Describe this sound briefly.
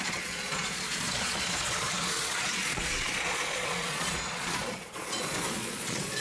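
Märklin model railcar running along the track.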